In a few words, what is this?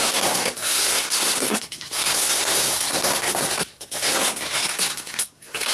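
plastic bag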